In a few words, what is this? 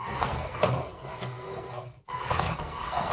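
robot motor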